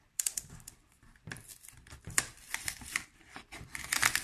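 A cardboard Pokémon Celebrations collection box being opened by hand: scattered crackles and clicks of card and wrapping that grow busier near the end.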